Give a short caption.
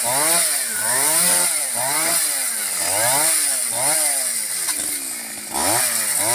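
Two-stroke chainsaw idling.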